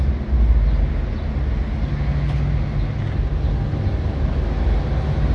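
Street ambience: a low, gusting rumble of wind on the microphone over traffic noise, with a steady low hum from about one and a half seconds in until near the end.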